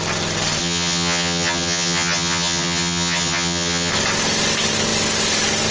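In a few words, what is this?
toy steam engine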